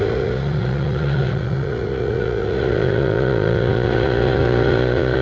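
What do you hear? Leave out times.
Yamaha R15's single-cylinder engine through an Akrapovic aftermarket exhaust, ridden at speed.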